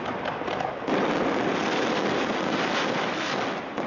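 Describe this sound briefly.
Fireworks display: a dense, continuous barrage of shell bursts in quick succession.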